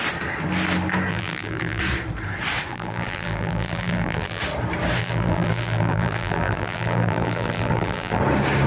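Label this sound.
broom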